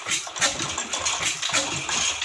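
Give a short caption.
Old Ruston Hornsby diesel engine starting up.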